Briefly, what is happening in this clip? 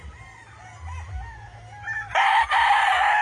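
Several gamefowl roosters crowing one after another, some crows overlapping.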